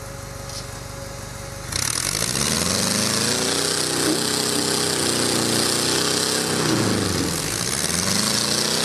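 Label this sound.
buggy engine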